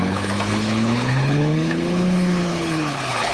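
A Jeep Wrangler's engine revs up and back down once over about three seconds, over a steady lower idle, during a winch recovery out of deep mud.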